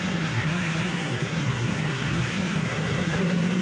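Road traffic on a wet street: a steady hiss of tyres and engines, with a low steady hum underneath.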